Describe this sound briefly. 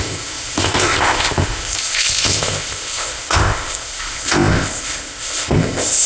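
Long-handled wash brush scrubbing soapy sheet metal on a tractor's hood and cab.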